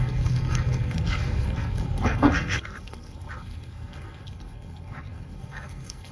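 Domestic ducks quacking in a few short calls, the loudest about two and a half seconds in. A steady low hum under the first part cuts off suddenly just before three seconds.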